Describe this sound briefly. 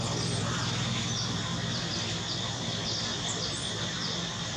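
Insects calling: a steady high buzz with a regular string of short, high chirps.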